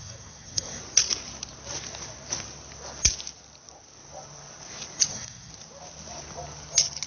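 Hand pruning shears (secateurs) snipping through young quince shoots: four sharp clicks, about two seconds apart.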